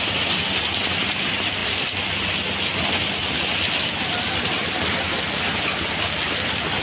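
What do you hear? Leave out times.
Heavy rain pouring steadily onto the street and the canvas roof of an auto-rickshaw, with the engines of auto-rickshaws and cars running in stalled traffic underneath.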